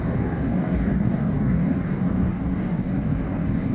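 Steady low rumble of a ship's engines running as the vessel moves on the water.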